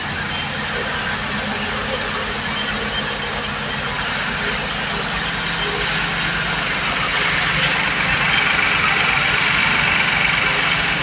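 2017 Infiniti Q60's 3.0-litre twin-turbo V6 idling steadily. It grows a little louder past the middle as the open engine bay comes near.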